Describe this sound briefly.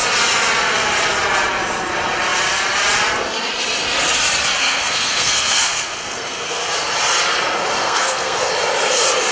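Turbine engines of radio-controlled model jets in flight overhead, a continuous jet whine and rush whose tone seems to sweep as the aircraft move.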